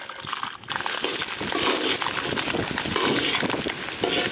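Garlic cloves frying in hot oil with cumin and coriander seeds in an iron kadai: a dense sizzle full of fine crackles, which swells to a steady, louder sizzle about a second in as the garlic hits the oil and is stirred.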